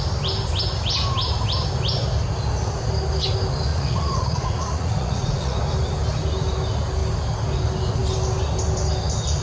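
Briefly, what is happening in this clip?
Birds calling outdoors.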